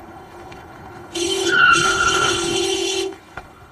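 Car horn honking in the middle of a near-collision: a short blast, then a long one of about a second and a half, with a falling squeal over the first part.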